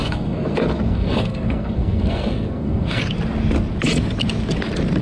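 Water lapping at a plastic kayak hull, with a low wind rumble on the microphone. A few short, sharp knocks and splashes break through, the loudest about four seconds in.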